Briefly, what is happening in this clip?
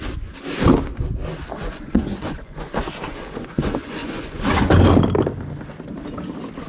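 Scrap being handled: knocks, clatters and thuds come in several bursts.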